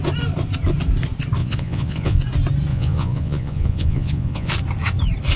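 Crisp clicks and crackles of fresh lettuce leaves and herbs being handled and chewed, with the mouth noises of eating close to the microphone, over a steady low rumble.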